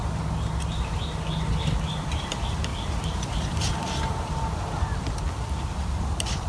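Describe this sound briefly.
Outdoor ambience: a steady low rumble.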